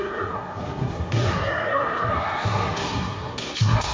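Kendo fighters' kiai: long, drawn-out shouts, the first starting about a second in and another just before the end. With them come sharp thuds and clacks of stamping feet and bamboo shinai strikes, the loudest just before the end.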